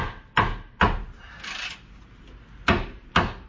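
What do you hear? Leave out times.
Metal tools working a seized lower control arm bolt loose.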